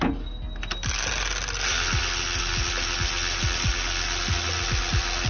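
Cordless electric ratchet with a 13 mm socket spinning out an AC compressor mounting bolt. It starts just over half a second in and runs steadily with a regular ticking for about four and a half seconds, then stops shortly before the end.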